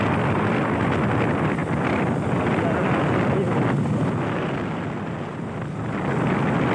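Wind buffeting the microphone as it moves forward, a loud steady rumble that eases briefly about five and a half seconds in.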